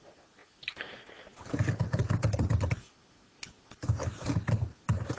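Typing on a computer keyboard: two runs of quick keystrokes, the first about a second in and the second a second or so later, each lasting over a second.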